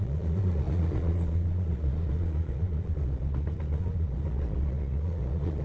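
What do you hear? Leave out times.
Freight cars of a CSX manifest train rolling past at the trackside: a steady, loud rumble of steel wheels on rail.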